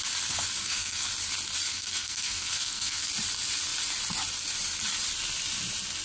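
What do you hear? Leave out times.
Chopped onions and dry spices sizzling in mustard oil in a white-coated frying pan while being stirred and roasted with a wooden spatula.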